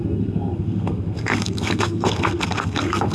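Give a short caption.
Wire potato masher being worked through buttery mashed potatoes in a ceramic bowl.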